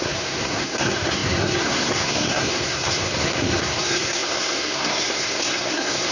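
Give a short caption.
Vegetables and dried kachki fish sizzling in mustard oil in a frying pan, a steady hiss, with a spatula stirring and scraping through them.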